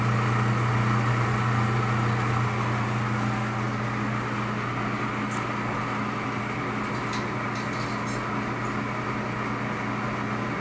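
Food processor motor running steadily, blending beet hummus, with a few faint clicks about five to eight seconds in.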